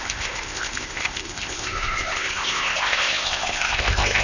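Water trickling and dripping back into shallow floodwater from a cast net and the weeds tangled in it as the net is hauled up, with water stirring around the wader's legs.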